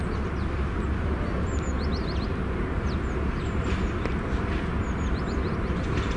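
Small birds chirping irregularly, short high calls that slide downward, over a steady low background rumble.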